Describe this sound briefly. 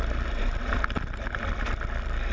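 Go-kart engine running at racing speed, heard from a camera mounted on the kart's front plastic fairing, with a heavy low rumble underneath.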